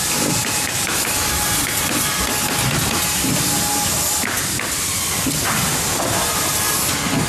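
Cordless Dremel Lite rotary tool running with a sanding drum pressed against a steel hammer head, sanding off rust: a steady high hiss of abrasive on metal with scattered sharp ticks.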